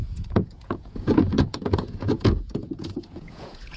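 Handling noise on a small boat: a quick, irregular run of taps and knocks, densest in the first two and a half seconds, as a caught fish and the fishing gear are handled.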